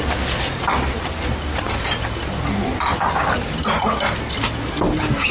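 Someone eating fried breaded shrimp by hand: chewing, with a few short clinks and knocks as a glass of water is picked up and handled on the table, over a low steady hum.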